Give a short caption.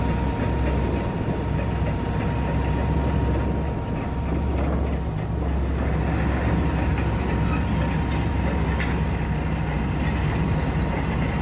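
Heavy diesel mining machinery running: a deep, steady engine rumble with continuous rattling and clatter.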